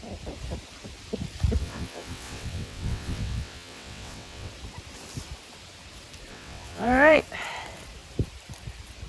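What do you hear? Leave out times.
Hands digging and sifting through loose garden soil for potatoes: soft scraping and rustling with irregular dull thumps.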